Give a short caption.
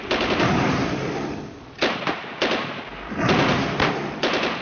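Sustained automatic gunfire, many rapid shots in dense volleys.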